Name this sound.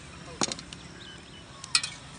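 utensils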